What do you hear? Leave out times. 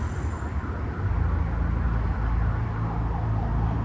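Street traffic noise with a steady low hum, typical of vehicles idling at a red light.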